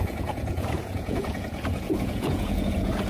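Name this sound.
outboard motor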